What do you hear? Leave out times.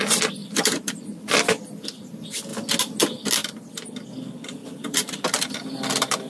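Hammer driving nails into a wooden frame: scattered single knocks and taps.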